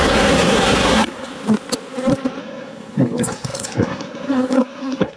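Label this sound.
honey bee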